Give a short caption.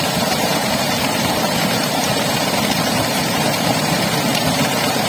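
Water gushing steadily from a submersible borewell pump's discharge pipe, the jet spraying onto the ground.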